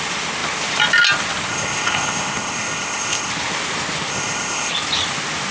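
A metal spoon clinking against a metal spice tray: a quick cluster of small ringing clinks about a second in, and a lighter tap about a second later, over a faint steady background hiss.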